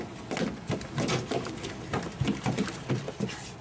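Children's running footsteps on wooden deck boards: an irregular run of quick knocks, thickest through the middle.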